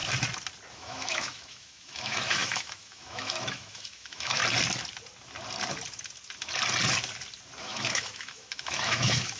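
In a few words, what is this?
washing machine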